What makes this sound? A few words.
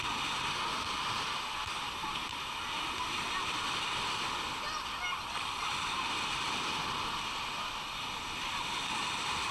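waves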